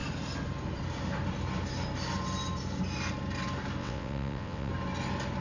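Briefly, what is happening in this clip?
Demolition by a John Deere 450C LC hydraulic excavator: its diesel engine running steadily under the crunch, scrape and clatter of broken debris and metal being torn down.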